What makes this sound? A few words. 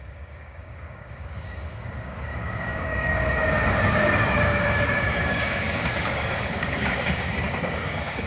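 freight train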